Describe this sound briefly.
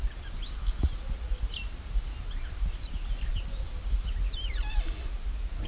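Birds chirping on and off over a low wind rumble on the microphone.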